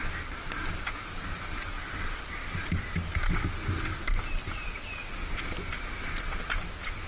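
Low rumble and rattling knocks from a dirt bike jolting over a rough, muddy woodland trail, picked up by a camera mounted on the bike, with two hard thumps about three and four seconds in. No engine note is heard.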